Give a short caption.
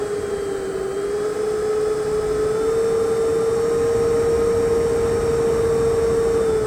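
Electric motor of an RC model plane, heard from its onboard camera.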